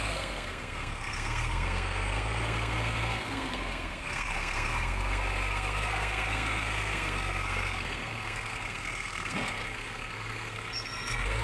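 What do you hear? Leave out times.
JCB 3DX backhoe loader's diesel engine running as the machine works a soil pile.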